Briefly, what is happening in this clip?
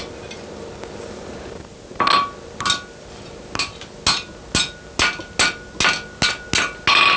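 Blacksmith's hand hammer striking hot iron on an anvil, each blow giving a short metallic ring.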